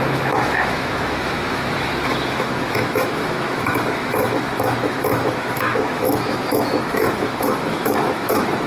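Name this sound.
scissors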